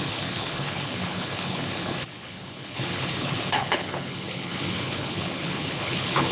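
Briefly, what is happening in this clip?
Chopped onions sizzling as they fry in sesame oil in a pan, with a utensil scraping and knocking against the pan at irregular intervals as the onions are stirred.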